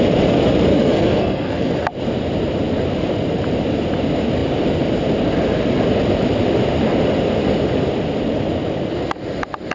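Floodwater pouring over a low-head dam spillway and churning below it: a loud, steady rush of water. A sharp click comes about two seconds in, after which the rush is slightly quieter, and a few clicks come near the end as it begins to fade.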